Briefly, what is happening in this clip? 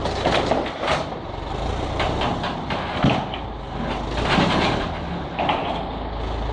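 Tractor engine running.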